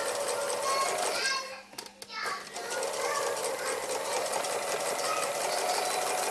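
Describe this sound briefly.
Domestic sewing machine stitching free-motion embroidery at a steady speed.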